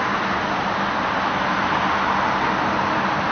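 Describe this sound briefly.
A 19 hp Kawasaki FX600V V-twin engine on a walk-behind mower running steadily, with an even hum and no change in speed.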